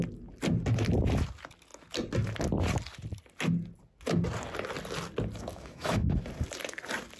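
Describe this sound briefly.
Hands squishing, pressing and folding a large blob of blue slime, with wet squelches and sharp pops in irregular bursts.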